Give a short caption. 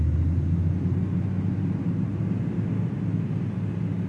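Caterpillar 120K motor grader's diesel engine running steadily as the machine blades soil.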